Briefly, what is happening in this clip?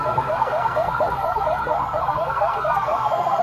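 Several vehicle sirens sounding together and continuously, one in a fast yelp and others in a slow rising-and-falling wail.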